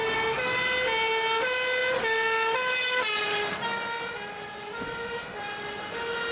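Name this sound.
siren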